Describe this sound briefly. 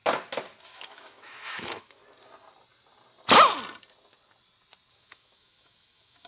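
Half-inch pneumatic impact gun with a Torx bit, firing in short bursts to undo transmission pump bolts: about four brief bursts.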